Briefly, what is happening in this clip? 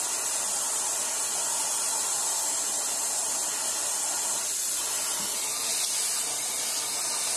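Vacuum cleaner running steadily, its hose nozzle drawing air and dust through the copper fins of a graphics-card heatsink and over its cooling fan: an even, loud rushing hiss.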